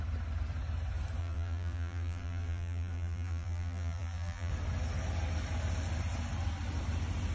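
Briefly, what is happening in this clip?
Jeep Wrangler engines running at low speed as the Jeeps crawl past close by on a dirt trail, a steady low rumble.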